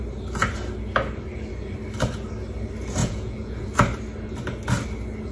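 Kitchen knife chopping green pepper on a wooden cutting board: slow, separate knife strokes about one a second, each a sharp knock on the board.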